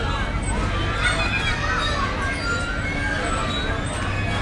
Plaza Simon Bolivar, Valparaíso, Chile - playground swings
Plaza Simon Bolivar, Valparaíso, Chile, on a Saturday spring evening, kids enjoying the squeaking swings on this square, which is surrounded by heavy traffic.
(SD702, DPA4060)
Región de Valparaíso, Chile